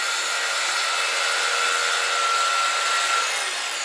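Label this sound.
circular saw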